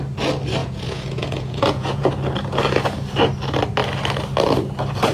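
Scissors snipping through a sheet of printed paper, with the paper rustling and rubbing as it is handled: a faint run of short, irregular cuts.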